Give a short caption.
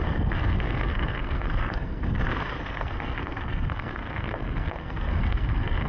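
Wind rumbling on a helmet-mounted action camera's microphone as a Specialized Enduro mountain bike rolls fast down a dry, leaf-covered dirt trail, its tyres rumbling and crunching over leaves.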